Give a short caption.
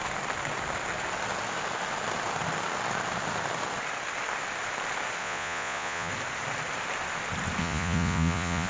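Steady rain of a summer shower falling on trees, foliage and bare earth, an even hiss throughout.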